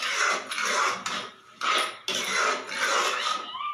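A metal spoon scraping and stirring grated carrots in an aluminium kadhai, in a run of repeated strokes, while the sugar is mixed into the gajar ka halwa.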